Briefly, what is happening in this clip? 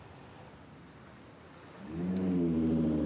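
Lowered custom cars driving slowly past with a low engine hum.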